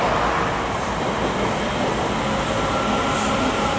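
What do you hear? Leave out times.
Colas Rail Freight Class 56 diesel locomotives running, a steady engine drone with faint hum tones through it.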